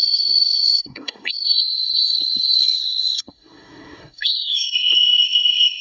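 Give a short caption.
Shepherd's whistle commands to a working sheepdog.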